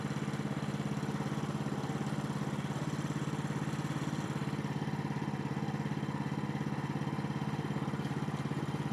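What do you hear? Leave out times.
Gasoline engine of a Woodland Mills HM130MAX band sawmill running steadily at a constant speed as the saw head travels along the rail.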